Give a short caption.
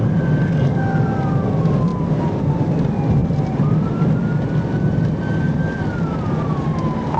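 Police car siren in a slow wail.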